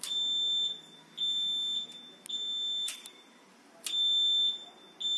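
Reverse (backup) alarm on a small compaction roller being tested from a dashboard push-button, giving five high-pitched beeps about a second apart, with a slightly longer gap after the third.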